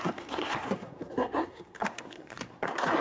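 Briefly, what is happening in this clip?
Plastic wrap and foil trading-card packs crinkling and rustling as they are handled, in irregular bursts, with a few sharp knocks of cardboard boxes.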